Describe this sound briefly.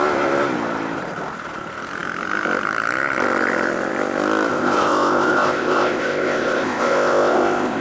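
Motocross dirt bike engine heard from on board while riding a dirt track, the revs rising and falling again and again as the throttle opens and closes.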